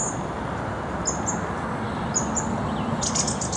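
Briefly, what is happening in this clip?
Common blackbird singing: a string of short phrases and chirps.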